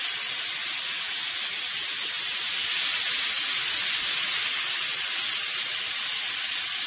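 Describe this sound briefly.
Cream-based alfredo sauce sizzling steadily in a hot nonstick frying pan over browned chicken strips.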